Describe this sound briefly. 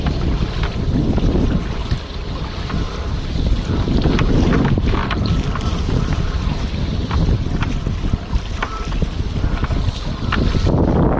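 Strong wind (around 25 knots) buffeting an action camera's microphone, over a rush of water and spray from a foil board crossing choppy water, with scattered sharp ticks.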